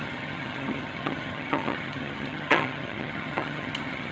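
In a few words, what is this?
frying pan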